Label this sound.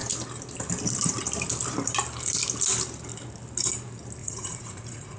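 draining water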